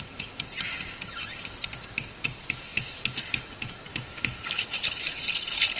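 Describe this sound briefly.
Small splashes and drips of sea water at the side of an inflatable boat.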